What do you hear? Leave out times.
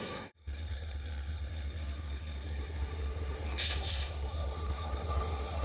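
Korail 7541, a 1970s GM-EMD diesel-electric locomotive, with its diesel engine running and giving a steady low throb.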